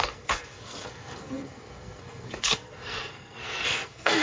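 A man's stifled fit of giggling: breathy snorts and gasps, ending in a louder high-pitched wheezing squeal that falls in pitch near the end.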